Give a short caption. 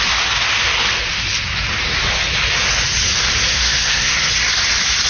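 Garden hose spray nozzle showering water onto grass.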